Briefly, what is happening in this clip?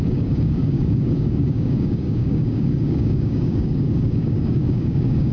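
Steady, low cabin noise of an airliner climbing after takeoff: engine and airflow noise heard from inside the passenger cabin.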